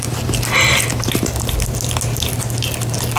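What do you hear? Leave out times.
Kitten licking and lapping lickable cat-treat paste from a squeeze tube: a quick, irregular run of small wet smacking clicks.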